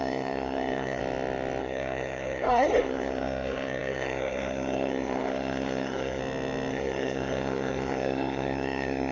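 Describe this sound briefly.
Two small two-stroke moped engines running steadily at high revs on an uphill climb, a constant buzz with many overtones.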